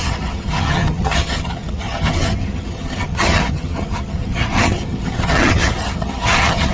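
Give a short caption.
Felt fabric being pushed into grooves in a polystyrene foam pumpkin with a thin hand tool: irregular short scraping and rubbing strokes against the foam.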